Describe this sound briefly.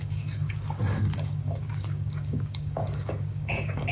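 A corgi chewing and gnawing on a whole chicken leg, with irregular small crunches and clicks, over a steady low hum.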